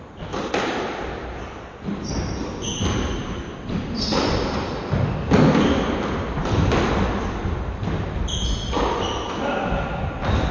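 Squash rally: the ball striking rackets and the court walls in a quick series of sharp hits, about one a second, with shoes squeaking briefly on the wooden floor between them.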